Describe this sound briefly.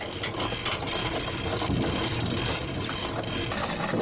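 Hand-cranked winch turning and clicking as its handle is wound to hoist a load.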